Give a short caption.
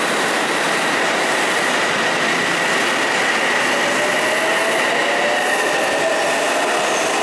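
Odakyu 3000-series electric commuter train pulling out and accelerating past the platform. The whine of its traction motors climbs in pitch in several rising tones under the steady rolling noise of its wheels on the rails.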